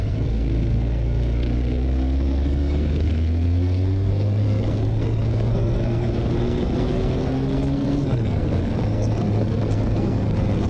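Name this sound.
motorcycle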